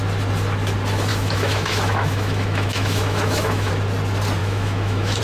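A steady low hum with a few short, soft rustling and handling noises as things are moved about on the workbench, the clearest a little after the first second, near the third second and just before the end.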